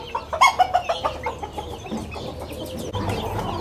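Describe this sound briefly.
Ornamental chickens clucking.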